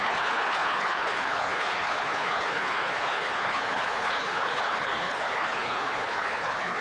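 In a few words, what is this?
applause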